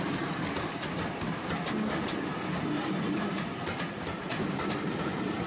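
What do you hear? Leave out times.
Steam locomotive 5164, a GWR Large Prairie 2-6-2 tank engine, working a passenger train: a fast, even run of exhaust beats grows louder as it approaches.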